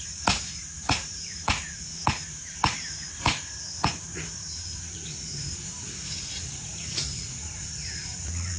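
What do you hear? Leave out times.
A wooden stake being hammered into sandy ground.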